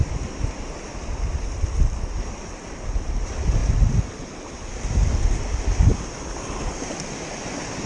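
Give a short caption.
Small lake waves lapping and splashing, with gusts of wind buffeting the microphone.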